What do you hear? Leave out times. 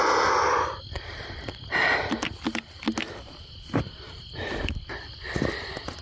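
A man breathing hard.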